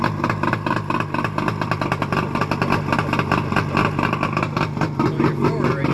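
1981 Johnson 50 hp two-cylinder two-stroke outboard motor running steadily out of the water, its rapid firing pulses even throughout.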